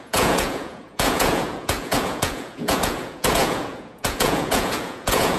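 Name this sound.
rifle gunshot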